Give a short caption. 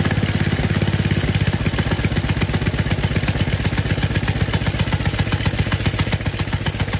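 Tecumseh Snow King single-cylinder engine pull-started with a couple of tugs on the recoil cord.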